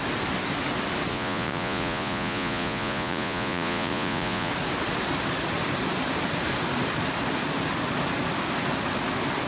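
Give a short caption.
Mountain river running fast in whitewater rapids over boulders: a loud, steady rush of water.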